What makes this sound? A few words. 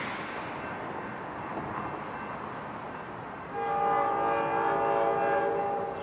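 train horn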